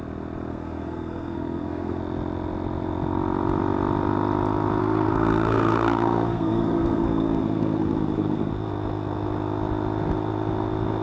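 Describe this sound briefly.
Kawasaki D-Tracker 150's single-cylinder four-stroke engine running while being ridden.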